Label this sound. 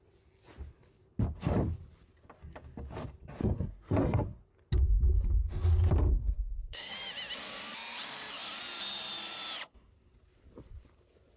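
power drill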